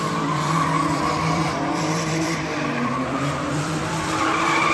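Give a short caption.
Drift cars' engines revving up and down while their rear tyres skid and squeal on the tarmac.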